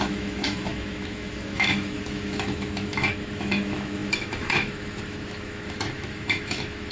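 Irregular plastic clicks and knocks of a small electric chopper's lid being twisted and pressed onto its bowl, with a cluster of sharper clicks near the end. The lid will not lock until its small tab lines up with its slot.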